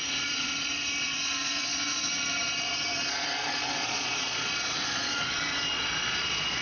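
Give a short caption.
Table saw cutting a 45-degree miter through a wooden crown molding fed along the fence, with a dense, steady sawing noise.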